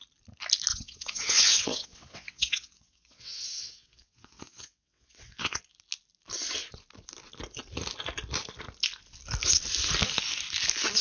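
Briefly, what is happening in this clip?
Close-miked eating: someone crunches and chews sauced fried chicken and spicy stir-fried noodles, with wet mouth clicks between several louder bursts of crunching.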